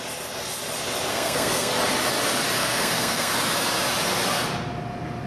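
Gas torch flame hissing steadily as it heats a copper transmission-line flange so the solder flows into the joint. The hiss grows over the first second or so, and near the end its high part drops away, leaving a lower rush.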